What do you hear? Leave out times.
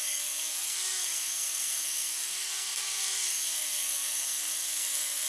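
Wire wheel on a handheld power tool spinning against the rusty end of an old vise screw, scrubbing the rust off. There is a steady motor whine that dips briefly in pitch several times, over the scratchy hiss of the wire bristles.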